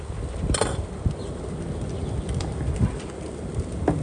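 Metal tongs clicking and clinking against steel pots and a tray while salad toppings are picked up. The sharpest click comes about a second in, with a few lighter clicks later, over a low steady background hum.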